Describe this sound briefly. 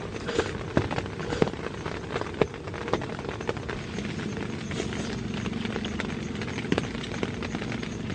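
Heavy rain on a tent: a steady hiss with heavy drops tapping irregularly on the fabric.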